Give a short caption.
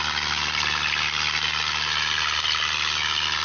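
Sonalika DI-750 III tractor's diesel engine running steadily under heavy load, holding one even pitch, as it drags two harrows through loose soil.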